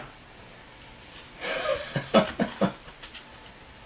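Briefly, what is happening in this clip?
Hands handling trading cards in plastic holders.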